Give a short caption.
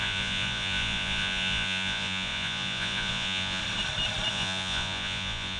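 Motorcycle engine running steadily at cruising speed, mixed with a steady rush of wind noise on the bike-mounted microphone.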